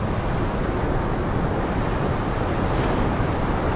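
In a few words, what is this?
ocean waves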